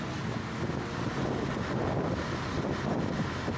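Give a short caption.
Truck-mounted crane's diesel engine running as it hoists a heavy load.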